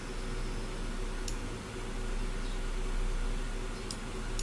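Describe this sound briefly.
Sparse computer mouse clicks, about nine single sharp clicks spread out.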